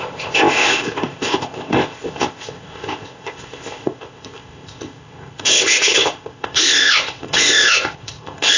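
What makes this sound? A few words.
nail gun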